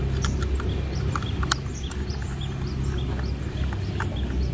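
Small screwdriver working the screw of a toy locomotive's plastic battery cover: scattered light clicks and ticks of metal on plastic. Short high chirps repeat in the background over a steady low hum.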